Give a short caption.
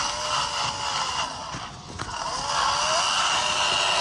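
Small motor and gears of a handmade mini MF 385 model tractor whining steadily as it drags a spring-tine cultivator through sandy soil, with the tines scraping.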